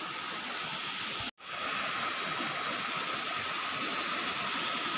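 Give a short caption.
Shallow river water rushing over rocks: a steady hiss.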